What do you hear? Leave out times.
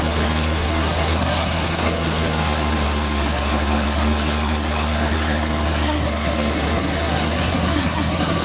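Caterpillar 633 elevating scraper's diesel engine running loudly and steadily with a deep, unbroken note as the machine works the dirt.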